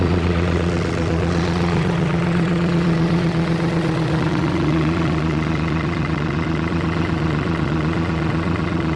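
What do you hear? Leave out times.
Ford 555 backhoe's four-cylinder diesel engine running at idle.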